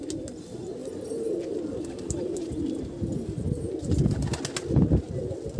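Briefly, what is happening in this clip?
Several domestic pigeons cooing together: low, warbling coos that overlap without a break, with scattered sharp clicks and taps.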